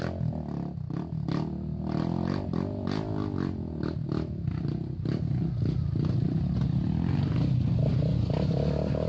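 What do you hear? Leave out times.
Dirt bike engine running under throttle through deep mud, with scraping and clattering from the bike.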